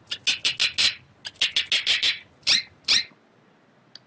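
Hamster squeaking: a rapid string of short, sharp squeaks in quick runs, stopping about three seconds in.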